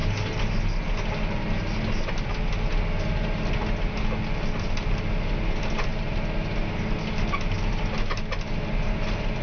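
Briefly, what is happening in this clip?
John Deere 410R self-propelled sprayer running steadily across a field: a continuous engine drone under loud, rough, crackling rumble.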